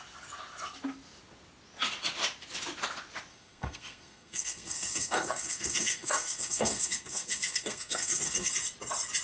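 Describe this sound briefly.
Dry flour mix being stirred and scraped around a stainless steel mixing bowl.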